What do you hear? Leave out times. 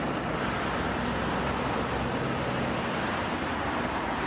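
Steady road traffic passing by: cars, vans and diesel lorries going round a roundabout, with tyre noise and engines pulling through.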